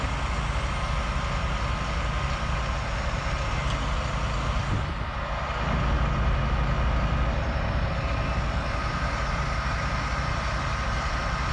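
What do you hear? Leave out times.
2006 International chipper dump truck's diesel engine running steadily while it powers the hydraulics for the aerial boom and the tipping chip box, with a steady whine on top.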